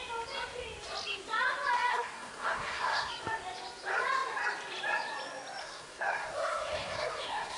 Croatia, Istria, dogs terrorised by the church bell sound - sound attack
children playing, dogs kept in cages near the church bell tower start barking a few seconds BEFORE the torturing sound beggins(many times per day, every day);loud sound of the bell, squeaking of dogs; we started recording the children, the rest startled us.